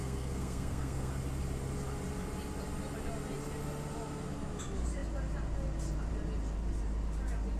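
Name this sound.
bus engine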